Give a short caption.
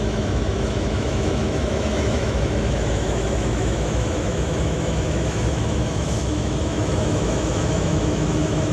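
Alsthom diesel-electric locomotive and its passenger coaches running slowly: a steady low engine drone and rumble that grows a little louder.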